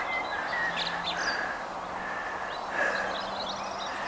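Outdoor hillside ambience: a steady background hush with a few faint, scattered bird calls.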